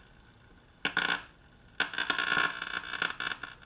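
Buzzing, crackling interference noise from the speaker of a Silvertone Companion 1704 tube radio, in two bursts: a short one about a second in and a longer one from about two seconds to past three. It sounds like a dimmer switch: electrical interference that the restorer thinks is coming in partly through the antenna lead.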